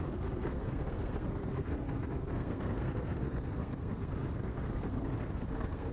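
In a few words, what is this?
wind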